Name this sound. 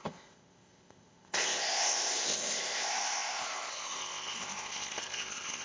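biscuit joiner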